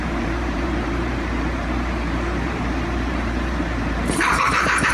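Steady whir and hum of a box fan running. About four seconds in, a sudden loud, rapidly pulsing sound breaks in and carries on.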